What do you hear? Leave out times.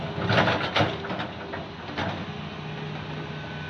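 Caterpillar 320B hydraulic excavator running with its diesel engine drone steady beneath a humming tone that comes and goes as the arm works.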